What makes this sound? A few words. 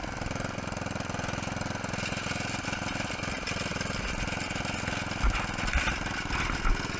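tractor engine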